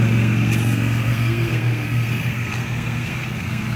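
An engine running steadily with a low, even hum that slowly grows fainter.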